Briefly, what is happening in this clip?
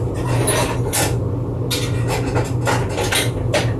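Scattered clicks and knocks of cookware and utensils being handled at an electric stove, over a steady low hum.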